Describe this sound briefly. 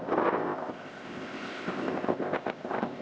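A vehicle's engine running at a steady pitch while on the move, with wind buffeting the microphone and frequent small knocks and rattles.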